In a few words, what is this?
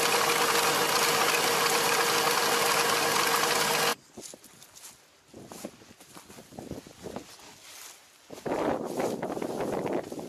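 tractor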